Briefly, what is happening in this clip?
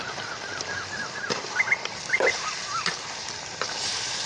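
Chicken pieces being stirred in a black iron kadai over a wood fire: a metal slotted spoon knocks and scrapes against the pan at irregular intervals over a low sizzle.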